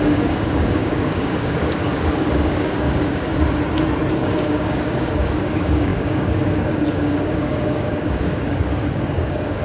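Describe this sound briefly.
Škoda ForCity Smart Artic electric tram travelling past.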